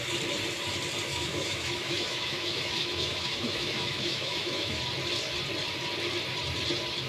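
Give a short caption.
Steady, even hiss like sizzling from a small popcorn machine's pan, with a faint constant hum under it.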